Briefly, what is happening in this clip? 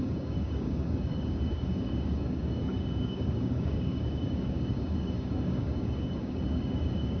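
Cabin noise of an Embraer ERJ145 regional jet in flight: a steady low rumble from its rear-mounted turbofan engines and the airflow.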